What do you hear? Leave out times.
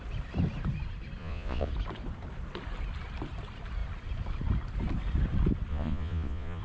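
Wind buffeting the microphone over choppy water slapping against the boat's hull, an uneven low rumble with a few light knocks.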